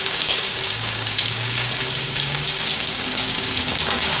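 An egg frying in hot bacon fat in a non-stick frying pan: a steady sizzle with frequent small crackling spits.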